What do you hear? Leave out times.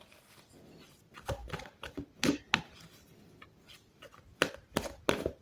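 A deck of tarot cards being shuffled by hand: quiet, irregular flicks and taps of card against card.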